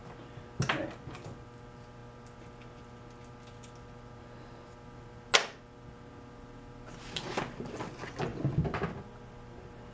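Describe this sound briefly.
Plastic connectors and wires of a car wiring harness being handled on a wooden workbench: scattered clicks and knocks.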